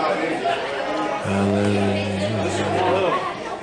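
Church congregation chatting and greeting one another all at once, many voices blending into a hubbub in a large hall. From about one and a half seconds in, a low steady tone is held for nearly two seconds under the chatter.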